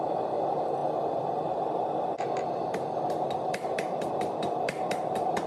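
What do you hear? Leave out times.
Hand hammer striking a red-hot 5/8-inch steel round bar on an anvil.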